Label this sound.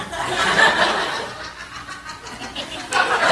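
audience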